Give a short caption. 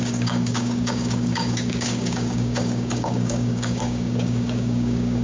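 Rooster pecking seed from a small glass jar.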